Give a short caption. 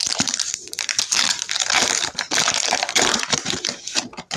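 A trading card pack's foil wrapper is torn open and crinkled by hand.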